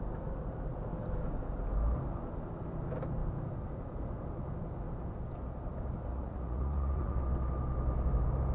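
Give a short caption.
Scania R450 truck's six-cylinder diesel engine and road noise heard from inside the cab while driving.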